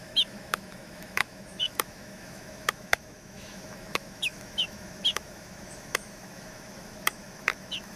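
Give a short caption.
Young chicken peeping in short, high chirps scattered through, mixed with sharp taps of its beak pecking on wooden deck boards.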